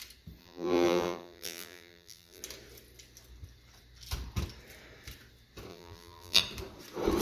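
Metal spoon scraping and tapping as it scoops the filling out of a roasted stuffed bell pepper on a foil-lined plate, with scattered light clicks and one sharp click near the end.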